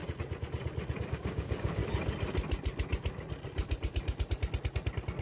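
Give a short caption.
Engine of a water-well boring rig running steadily, turning the belt pulleys and cable winch, its firing heard as a rapid, even run of knocks.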